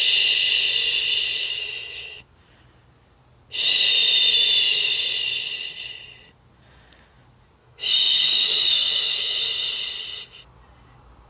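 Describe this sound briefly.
A woman shushing, long soothing 'shhhh' sounds to lull a baby to sleep.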